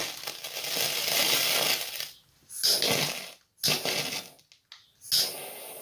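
Handheld torch lighter hissing as its flame is held on a small heap of ammonium picrate (dunnite) on aluminium foil. The hiss comes in four stretches with sudden silences between them; the last three each start with a sharp click.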